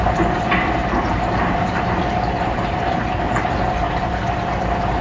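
Steady hiss with a faint even hum, the room's background noise, broken by a couple of faint clicks, about a second in and again past three seconds.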